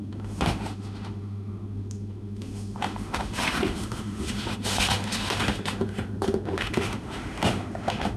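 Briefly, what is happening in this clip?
Pages of a disc-bound planner being turned by hand: paper and plastic crinkling and rustling.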